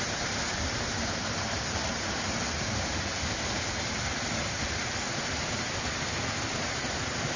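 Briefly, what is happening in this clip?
Waterfall rushing: a steady, even hiss of falling water that does not let up.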